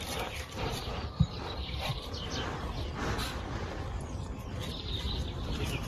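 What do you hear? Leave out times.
Bees buzzing faintly around flowering winter clematis and hellebores.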